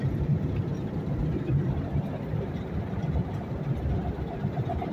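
Combine harvester running steadily while harvesting rice paddy, heard from the driver's seat: a continuous engine drone with the machinery working.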